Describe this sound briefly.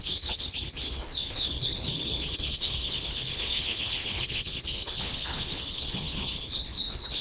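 Red canary singing a long, continuous rolling trill, broken several times by quick runs of sharp, loud chirps.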